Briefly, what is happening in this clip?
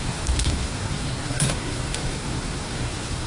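Computer keyboard keystrokes: scattered single clicks and short runs of typing, with pauses between them.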